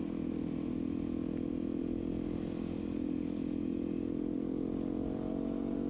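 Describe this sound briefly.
Yamaha WR250R's single-cylinder four-stroke engine running at speed.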